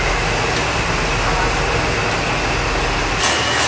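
Steady, loud machinery drone of a ship's engines heard inside a cabin, with a deep low hum under a dense rushing noise. The deepest part of the hum drops away about three and a half seconds in.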